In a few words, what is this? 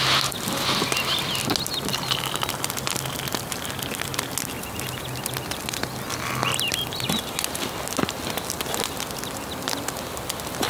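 campfire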